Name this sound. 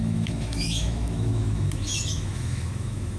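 bird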